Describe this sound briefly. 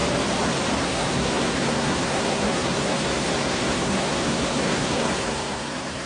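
Waterfall rushing over rocks.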